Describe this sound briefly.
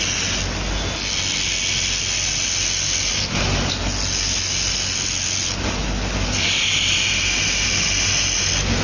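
Steel knife blade being ground against a spinning wheel on a motor-driven shaft: a steady motor hum.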